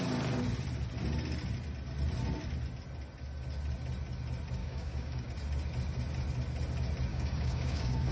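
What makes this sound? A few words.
car engine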